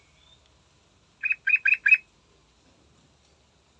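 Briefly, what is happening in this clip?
Yellow-vented bulbul singing.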